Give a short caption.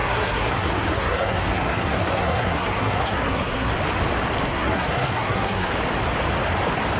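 Steady rush of a shallow river running over a riffle.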